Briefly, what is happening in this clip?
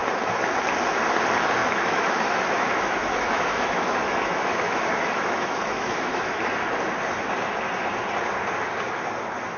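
Audience applauding.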